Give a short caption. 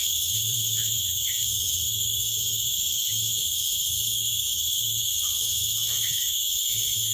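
A loud, unbroken insect chorus, shrill at several pitches at once, over a low, uneven rumble.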